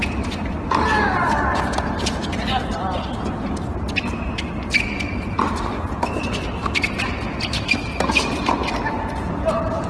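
Tennis ball struck back and forth by racquets in a doubles rally on a hard court, a string of sharp hits at irregular intervals, starting with a serve, mixed with squeaks of shoes on the court.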